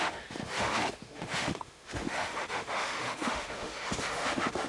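Cloth towel being rubbed over a leather car seat close to the microphone: irregular scuffing and rustling strokes.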